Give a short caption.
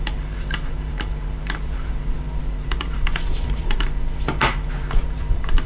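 Irregular clicks and taps of a computer keyboard and mouse, some louder than others, over a faint steady hum.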